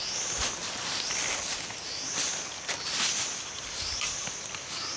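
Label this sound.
animal call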